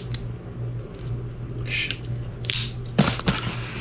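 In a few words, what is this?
knife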